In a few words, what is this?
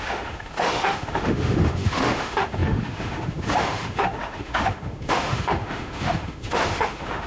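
water splashing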